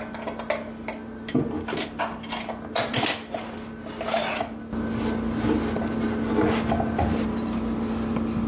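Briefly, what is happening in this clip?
Ceramic dishes and a ceramic crock full of metal cutlery being set down and arranged on a cupboard shelf: a string of clinks and clatters.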